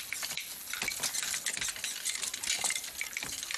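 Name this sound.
clattering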